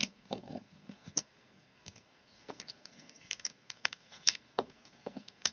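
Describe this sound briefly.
Plastic Transformers Waspinator action figure being handled and posed: a scattered string of small clicks and taps from its joints and parts.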